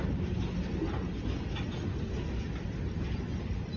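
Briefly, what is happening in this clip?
Freight train cars rolling past at a grade crossing: a steady low rumble of steel wheels on rail with faint clicks over the joints.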